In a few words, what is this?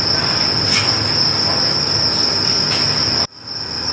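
frying meat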